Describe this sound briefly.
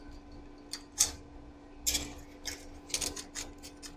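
Small cut-steel rose parts clinking and scraping against each other and against the steel rod stem as they are test-fitted by hand. Irregular light metallic clicks.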